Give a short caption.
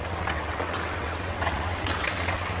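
Ice hockey play in an arena: a steady low hum and a noisy wash, with scattered clicks and knocks of sticks and puck.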